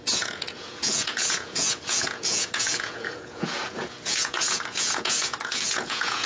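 Aerosol can of Rust-Oleum Rust Reformer hissing in many short spray bursts, several a second, with a pause about three and a half seconds in before another quick run of bursts. The bursts are rust converter being dabbed onto rusty spots on a car frame.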